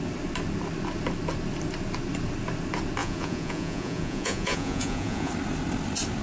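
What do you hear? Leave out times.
A spoon clicks now and then against a bowl over a steady low hum.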